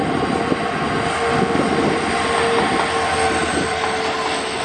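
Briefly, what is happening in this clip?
WDP4D diesel locomotive and its passenger coaches rolling past, the wheels clattering over the rail joints as the train slows to a stop.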